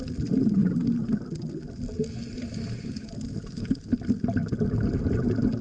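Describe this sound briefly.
Scuba diver's regulator breathing heard underwater.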